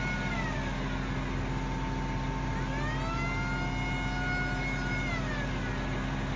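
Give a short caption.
Pierce fire engine's diesel engine running with its fire pump engaged, giving a steady low drone.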